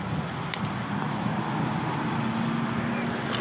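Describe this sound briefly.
Road traffic: cars passing one after another.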